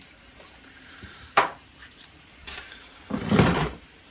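A homemade iron spit stand knocking against a stainless-steel sink drainboard: a sharp metal clink about one and a half seconds in, then a louder, half-second clatter a little over three seconds in as it is set down.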